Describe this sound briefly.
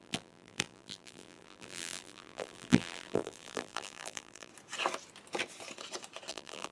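Paper and cardstock being handled on a tabletop.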